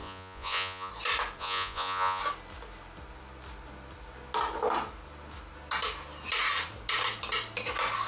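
A utensil scraping and clinking against the stainless-steel bowl of a Moulinex food processor as beetroot purée is scooped out, in several short clattery spells with pauses between.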